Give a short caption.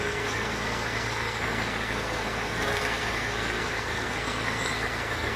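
Jeep-style kiddie ride car moving along its guide track, a steady, unbroken running noise of the vehicle and its wheels.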